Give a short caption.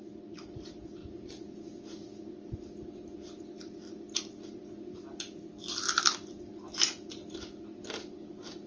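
Close-up chewing and crunching of chicken samosa with raw onion and green chili.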